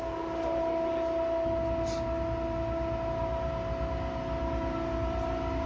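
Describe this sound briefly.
A vessel's engine running with a steady drone, several held tones over a low rumble.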